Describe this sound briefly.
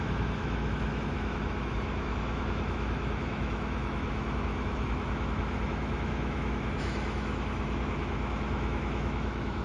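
Bombardier TVR rubber-tyred guided tram running close by, its traction and auxiliary equipment humming steadily.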